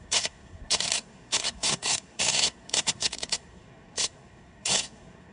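A series of short, irregular scraping or crunching noises, about a dozen brief bursts of rough noise with short gaps between them.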